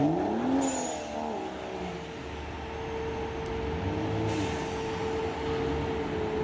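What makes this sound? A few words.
car engine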